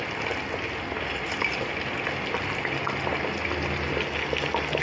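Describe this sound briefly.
Thick red grape jam simmering gently in a large pot over low heat: a soft, steady bubbling with many small scattered pops.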